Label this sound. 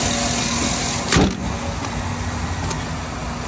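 car hood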